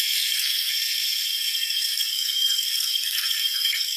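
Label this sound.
pouring water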